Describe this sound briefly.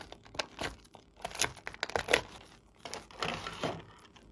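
Thin clear plastic tray crackling and snapping under the fingers as it is pressed to push slime out of its cups, in quick irregular bursts of crinkles and clicks.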